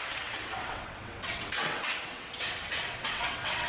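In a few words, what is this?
crash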